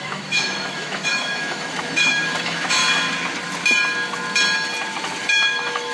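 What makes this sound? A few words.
steam locomotive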